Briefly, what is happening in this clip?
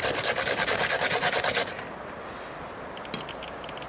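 Kitchen work sounds.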